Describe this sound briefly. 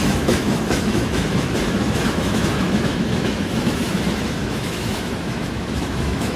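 Freight train of rail tank cars passing close by, wheels running with a continuous clickety-clack over the rail joints.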